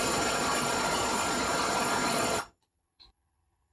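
Samsung LN37A550P3F LCD TV's speakers putting out a loud screeching hiss with several steady whistling tones, which cuts off abruptly about two and a half seconds in. This is the garbled audio of the A550 series' startup cycling fault, which the owner traced to a high-ESR 47 µF tantalum capacitor on the main board.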